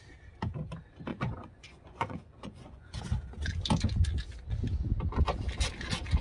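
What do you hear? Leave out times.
Hands working with tools behind a car's wheel-arch liner: scraping, metal clicks and rattling, with handling rumble on the microphone.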